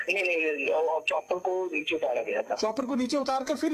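Speech only: a person talking continuously, with a narrow radio-like quality.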